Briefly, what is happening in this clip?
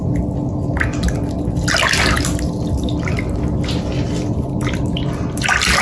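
Shallow bathwater splashing and sloshing as a small dog's muddy paws are washed by hand in a bathtub.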